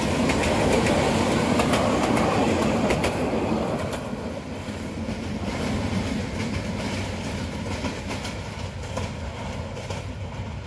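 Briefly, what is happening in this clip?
Diesel locomotive hauling a parcel train approaches and passes close by.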